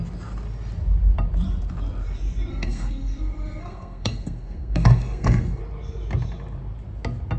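Wooden spoon stirring sliced strawberries in a metal pan, with soft, scattered knocks of the spoon against the pan.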